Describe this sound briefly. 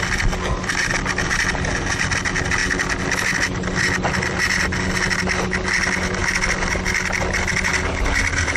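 Electric RC collective-pitch helicopter in flight, heard from a camera on its frame: a steady motor-and-rotor drone with a constant fine rattle, starting a moment in after a brief dropout.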